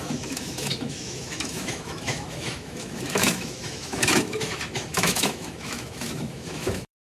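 A caged kepodang (black-naped oriole) hopping and flapping in its wooden, wire-barred cage, with irregular sharp clatters and knocks against the bars and perch, the loudest about halfway through. The sound drops out briefly near the end.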